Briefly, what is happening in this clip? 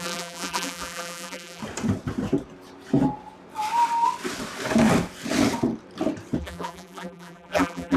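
Plastic wrapping rustling and crinkling as it is handled, in stretches with short pauses between them.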